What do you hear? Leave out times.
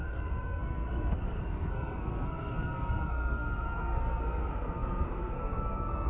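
Ka-52 attack helicopter's coaxial rotors and twin turboshaft engines heard from inside the cockpit: a loud, steady noise with a constant low hum.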